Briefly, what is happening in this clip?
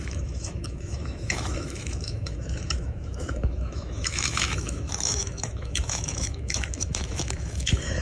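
A person eating crispy fried fish close to the microphone: faint chewing and crunching of the breaded crust, with scattered small clicks.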